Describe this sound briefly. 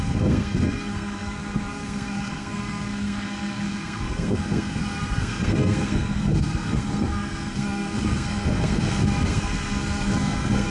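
Claas Jaguar 850 forage harvester running steadily under load, picking up and chopping heavy first-cut grass and blowing it into a trailer, with a steady machine hum.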